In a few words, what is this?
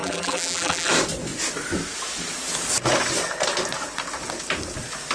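meat filling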